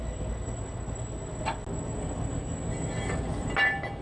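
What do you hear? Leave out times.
Hydraulic press running: a steady low mechanical hum from its motor and pump.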